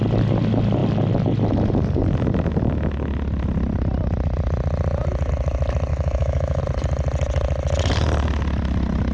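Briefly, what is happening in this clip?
Single-axle two-wheel tractor's engine running steadily as the machine drives across the field.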